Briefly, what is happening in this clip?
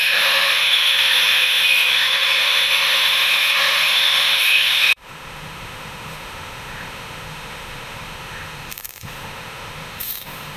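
Angle grinder cutting through a rusty steel pipe.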